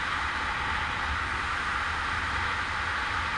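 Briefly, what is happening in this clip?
Steady rush of freefall airflow buffeting the camera microphone during wingsuit flight, a constant hiss with a low rumble underneath.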